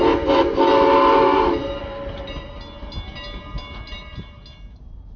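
Steam locomotive CN 89's whistle blowing with two brief breaks, cutting off about two seconds in. A grade-crossing bell then rings quickly, about five strikes a second, and stops near the end.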